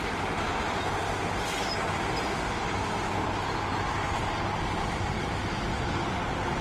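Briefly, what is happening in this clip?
Heavy diesel earthmoving machinery, a dump truck and bulldozer working dirt, running steadily throughout, with a couple of brief sharp knocks.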